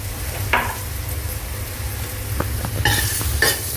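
Minced aromatics sizzling in a little oil in a stainless steel stockpot, over a steady low hum. About three seconds in, a metal utensil starts stirring, scraping and clicking against the pot.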